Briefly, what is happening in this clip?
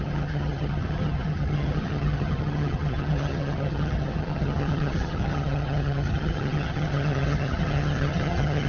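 A large engine idling close by, a loud, steady low rumble.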